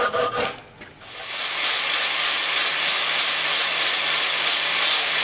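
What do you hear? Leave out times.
Hand saw cutting through a wooden board held in a bench vise.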